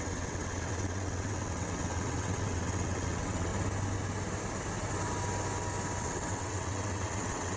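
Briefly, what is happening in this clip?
Helicopter running in flight, heard from inside the cockpit: a steady low drone of the rotor with a thin, steady turbine whine above it.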